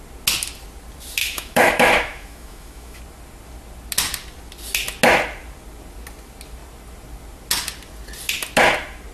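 Spring-loaded solder sucker on a heated desoldering iron, cocked and fired three times. Each cycle is a few sharp clicks and then a louder snap with a brief ring as the plunger releases, pulling molten solder off a chip pin.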